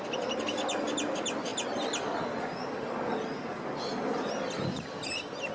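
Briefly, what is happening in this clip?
City riverside ambience: a steady hum of distant traffic.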